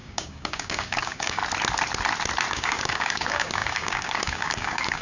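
Audience applauding: many hands clapping at once in a dense, steady patter.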